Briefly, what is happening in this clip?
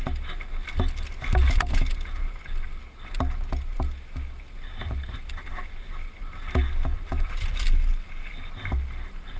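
Downhill mountain bike rattling down a rough dirt trail of roots and rocks: a continuous low rumble with frequent knocks and clatter, and a handful of much harder jolts scattered through.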